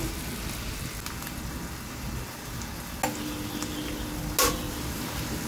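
Eggs frying with a faint, steady sizzle in a small non-stick skillet as they are stirred with a wooden spatula. A single sharp knock comes a little past the middle.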